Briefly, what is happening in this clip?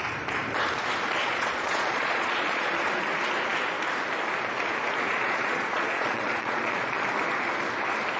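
Audience applauding steadily, welcoming a choir onto the stage.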